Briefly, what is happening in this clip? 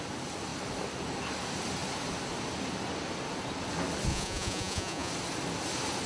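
Heavy diesel engines of loaded dump trucks and the vessel running with a steady rumble.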